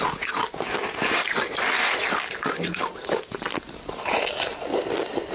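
Close-miked crunching and chewing of powdery ice dusted with matcha powder, a dense, irregular crackle of crunches. There is a short lull about four seconds in as a fresh spoonful goes into the mouth, then the crunching picks up again.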